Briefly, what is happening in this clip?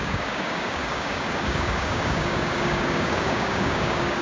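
Ocean surf washing onto a beach, a steady rush of noise with wind on the microphone, slowly growing louder.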